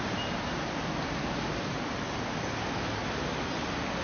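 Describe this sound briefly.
City street traffic noise: a steady hum of passing vehicles.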